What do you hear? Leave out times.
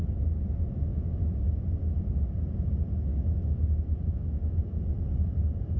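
Steady cabin noise of an Embraer 145 regional jet in flight, heard from inside the cabin: a constant low rumble of its rear-mounted turbofan engines and airflow, unchanging throughout.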